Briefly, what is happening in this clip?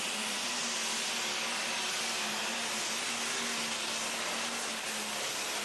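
Turbocharged diesel engine of a John Deere Pro Stock pulling tractor running hard at full throttle while dragging a weight-transfer sled, loud and continuous.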